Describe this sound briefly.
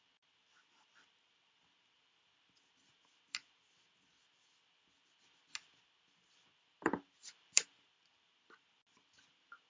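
Pencil drawing on paper.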